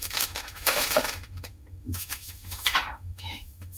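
Clear plastic bag of classroom supplies being handled and set down on a table: a string of short crinkling rustles with a few light knocks from the things inside.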